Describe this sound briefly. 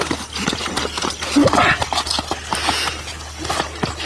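Several men scuffling on wet concrete: a quick, irregular run of short slaps and knocks from feet and hands, with brief voices mixed in.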